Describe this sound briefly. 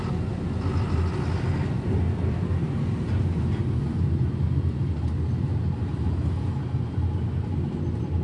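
GAZelle route-taxi minibus driving, its engine and road noise a steady low rumble heard from inside the passenger cabin.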